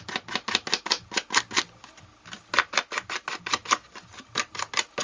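Quick taps of an ink pad dabbed against a paper tag on the table, about four or five a second with a short pause about one and a half seconds in, working brown ink into the tag's corner.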